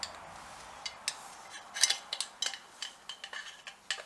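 Light metallic clicks and clinks, scattered irregularly and loudest about two seconds in, from small BSA C15T gearbox parts being handled and fitted together by hand.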